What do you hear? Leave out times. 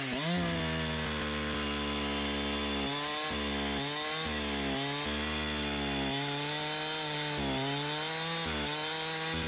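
Holzfforma G372XP 71cc two-stroke chainsaw on a 28-inch full-chisel bar and chain, run wide open while cutting through a hardwood log.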